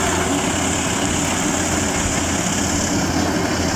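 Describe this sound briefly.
Compact tracked rice combine harvester running steadily as it cuts and threshes ripe rice.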